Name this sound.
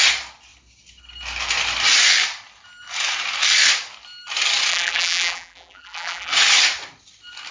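RC toy car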